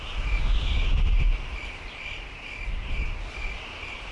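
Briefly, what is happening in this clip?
Outdoor nature ambience.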